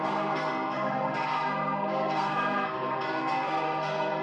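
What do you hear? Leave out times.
Several large St. Vitus church bells swung by hand on ropes, ringing together loudly.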